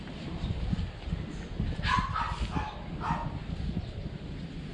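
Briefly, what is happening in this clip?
A dog barking in short, high yips, a few at a time.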